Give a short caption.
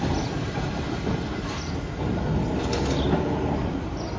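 1922 Glasgow Corporation double-deck electric tram running past on its rails and moving away, with a steady rumble and a few sharp clicks.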